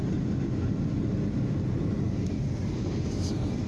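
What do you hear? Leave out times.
Cabin noise of a Boeing 737 jet airliner in flight, heard inside the cabin beside the wing: a steady, deep rumble of the jet engine and rushing air with an even low hum under it.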